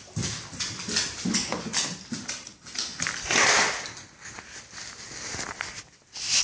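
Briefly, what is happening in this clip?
A Weimaraner's claws clicking on a hardwood floor as it walks about, in many short, sharp ticks.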